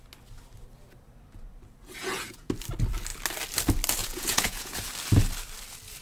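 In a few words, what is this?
shrink wrap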